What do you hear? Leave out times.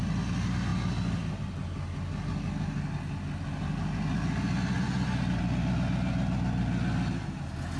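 Engine of a dump truck loaded with crushed stone, running as the truck creeps forward slowly over a soft, muddy dirt track.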